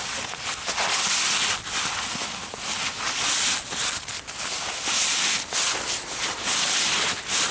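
Irregular rustling and scuffing: a series of short swishing noises, a second or two apart.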